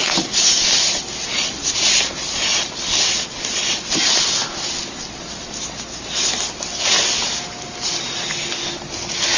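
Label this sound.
oil filter wrench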